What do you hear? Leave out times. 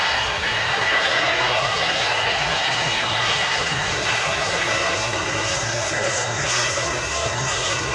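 Jet airliner engines running at high power: a steady loud rush with a high whine that slowly falls in pitch.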